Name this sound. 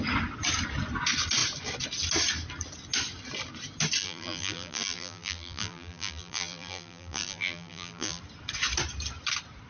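hoe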